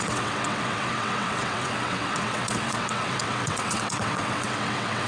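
Typing on a computer keyboard: irregular clusters of faint key clicks with short pauses between them, over a steady low hum.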